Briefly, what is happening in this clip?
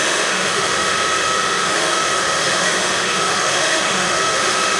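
Stihl two-stroke chainsaw with a narrow carving bar running at high revs while cutting into a wooden bear's face.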